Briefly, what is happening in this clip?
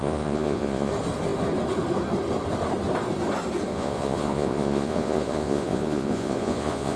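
CSX mixed-freight (manifest) train passing at speed.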